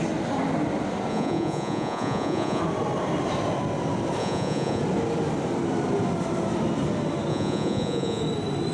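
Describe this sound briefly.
London Underground S Stock trains braking at the platform.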